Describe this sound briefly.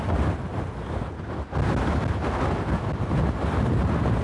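Strong wind buffeting the microphone: a deep, gusty rumble that swells and dips irregularly.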